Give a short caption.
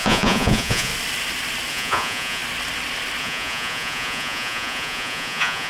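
Chicken stock sizzling and bubbling in a hot sauté pan of flour-dusted mushrooms, coming to a boil so the roux thickens it into a pan sauce.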